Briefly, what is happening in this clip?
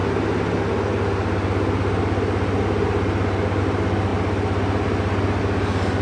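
Suzuki Lets 5's fuel-injected 49cc engine idling steadily, a low even hum.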